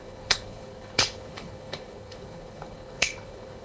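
A few sharp, isolated clicks over a faint steady hum. The three loudest fall about half a second in, just after a second and just after three seconds, with softer ticks in between.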